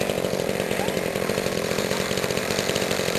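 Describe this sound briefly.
Small engine of a radio-controlled Piper Cub tow plane running steadily in flight.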